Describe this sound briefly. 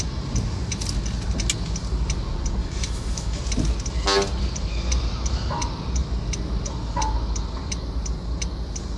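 Slow stop-and-go road traffic heard from inside a car: a steady low engine and road rumble, with several short horn toots from the vehicles and motorcycles around it.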